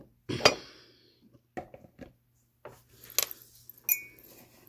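A few separate knocks and clinks of hard objects being handled and set down on a tabletop, the last one near the end ringing briefly like a ceramic or glass clink.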